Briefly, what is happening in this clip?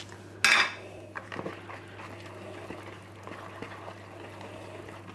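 A dough scraper working dough around a mixing bowl, scraping the sides clean.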